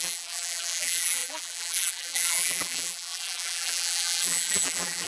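Electric angle grinder with a sanding disc running against a steel knife blade, a continuous grinding hiss as the disc bites the metal and throws sparks. The motor's pitch sags and recovers as it is pressed on, with heavier scraping spells about two and a half seconds in and again near the end.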